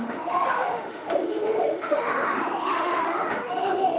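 A group of young children chattering and playing in a classroom, many high voices overlapping without a break.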